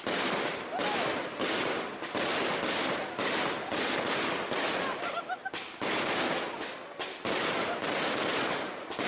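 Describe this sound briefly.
Aerial fireworks bursting overhead in a continuous barrage: a dense wash of bangs and crackle.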